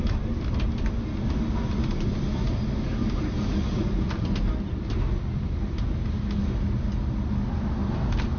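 Vintage Lisbon Tram 28 running along its street rails, heard from inside at the front: a steady low rumble and hum, with scattered sharp clicks and rattles.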